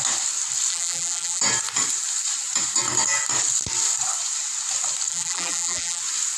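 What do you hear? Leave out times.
Garlic cloves, ginger slices and black peppercorns sizzling in a stainless steel kadai, with a steady high hiss. A slotted steel spatula stirring them makes frequent scraping clicks against the pan.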